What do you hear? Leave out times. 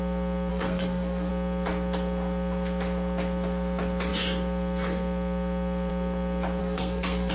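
Steady electrical mains hum.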